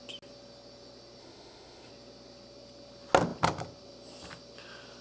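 Handling noise: a short cluster of knocks and rustles about three and a half seconds in, over a faint steady hum.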